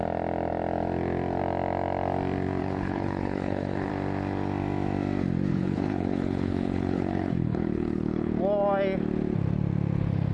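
Engine of a 125cc motorcycle running steadily under way. Its note drops in pitch twice past the middle, then settles lower and louder near the end.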